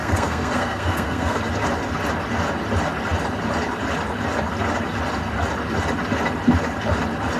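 Beko front-loading washing machine mid-wash: water sloshing and splashing in the turning drum over a low, steady rumble from the machine.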